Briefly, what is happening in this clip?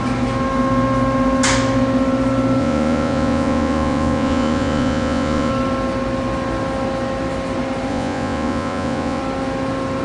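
Steady hum of a powered-up Mori Seiki SL-45 CNC turning center, holding a few steady tones.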